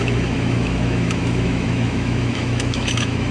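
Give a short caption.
A few light metallic clicks as two flat screwdrivers pry a hub along a transmission output shaft, over a steady low hum.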